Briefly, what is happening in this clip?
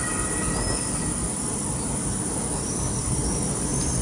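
Outdoor evening ambience.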